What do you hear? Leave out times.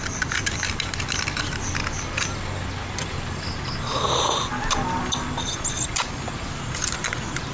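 Eating sounds: a metal spoon clicking and scraping against food as it is scooped and eaten, with scattered sharp clicks and mouth sounds over a steady low hum.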